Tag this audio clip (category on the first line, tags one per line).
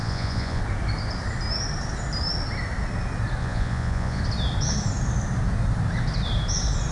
Soundscapes > Nature
data-to-sound
artistic-intervention
natural-soundscape
phenological-recording
raspberry-pi
modified-soundscape
field-recording
Dendrophone
alice-holt-forest
weather-data
soundscape
nature
sound-installation